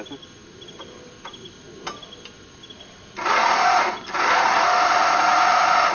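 Small garden tractor's electric starter cranking the engine in two bursts, a short one about three and a half seconds in and a longer one right after, each cutting off without the engine catching. Crickets chirp faintly, with a few light clicks before the cranking.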